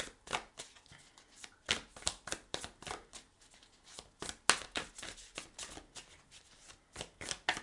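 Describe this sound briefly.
A deck of tarot cards being shuffled by hand.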